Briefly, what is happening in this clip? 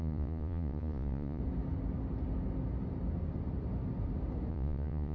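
Steady cabin noise of an Airbus A320-family airliner descending on approach: jet engines and rushing airflow heard from inside the cabin, with a faint steady hum underneath.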